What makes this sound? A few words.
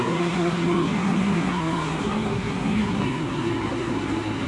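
truck engine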